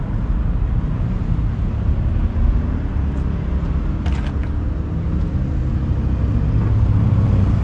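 Motorcycle engine running, low and steady.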